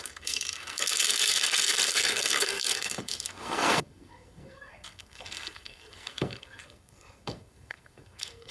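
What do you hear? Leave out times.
Dry O-shaped cereal poured from its box into two plastic bowls.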